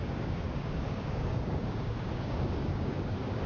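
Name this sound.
rapids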